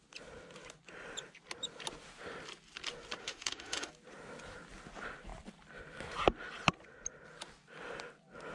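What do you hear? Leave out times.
Mountain bike ridden through snow: a steady rushing noise with irregular clicks and knocks from the bike rattling over the ground.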